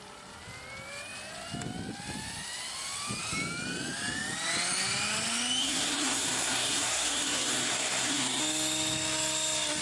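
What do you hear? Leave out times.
Electric Trex 700 DFC radio-controlled helicopter spooling up.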